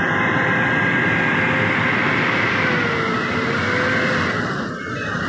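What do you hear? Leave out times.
Heavy-haul tractor unit's diesel engine running steadily as the long multi-axle trailer rig rolls slowly past, with road and tyre noise.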